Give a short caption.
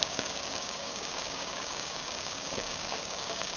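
Chicken and bell-pepper stir-fry sizzling steadily in a stainless steel sauté pan.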